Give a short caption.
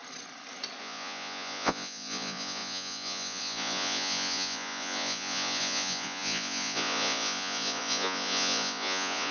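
A tool scraping and rasping against wood in a steady noisy run. Late on it turns into a quick series of rapid strokes.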